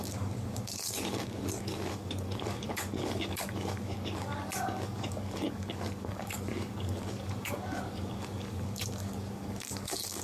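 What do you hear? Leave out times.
Close-up eating of pani puri: crisp, hollow fried puri shells crunching between the teeth with wet chewing, in irregular sharp crunches. A steady low hum runs underneath.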